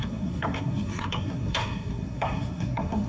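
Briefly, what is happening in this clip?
Wrench work on the rear brake-line flare nut and bracket of a Jeep Wrangler JK: scattered, irregular light metallic clicks and ticks of the wrench on the fitting, over a steady low hum.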